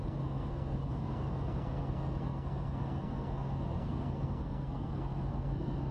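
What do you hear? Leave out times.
Helicopter in flight.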